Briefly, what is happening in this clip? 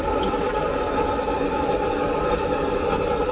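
A steady mechanical drone, even and unbroken, like an engine or motor running at idle.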